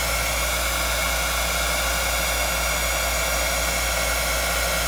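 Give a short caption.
Handheld heat gun blowing hot air steadily over wet epoxy resin: an even rush of air with a steady whine from its fan motor.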